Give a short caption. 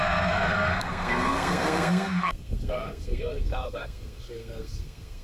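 Turbocharged Nissan Sil80 drift car's engine revving, its pitch rising and falling, with the tyres squealing through a drift, heard from inside the cabin.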